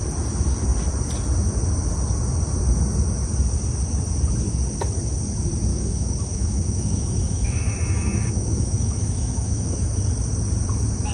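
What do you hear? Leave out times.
A steady high-pitched chorus of crickets.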